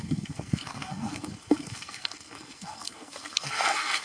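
Wet mud squelching and water trickling as hands dig through watery mud. Near the end comes a louder sloshing wash as a woven bamboo basket is pushed and scooped through the mud.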